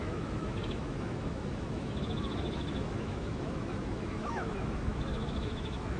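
Outdoor shoreline ambience: a steady low background noise with scattered bird calls, several short high trills and a couple of faint falling calls.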